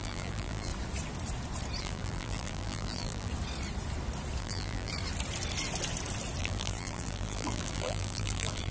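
Small waves lapping and trickling against shoreline rocks, with scattered short splashy crackles, over a steady low rumble.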